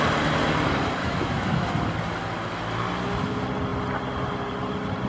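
Diesel farm tractor engine running steadily under load as it tows a trailer of rice sacks along a muddy track, getting slightly quieter as it moves away.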